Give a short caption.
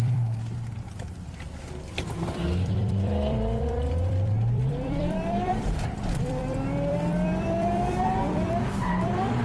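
Ford Shelby GT500's supercharged V8 heard from inside the cabin on track.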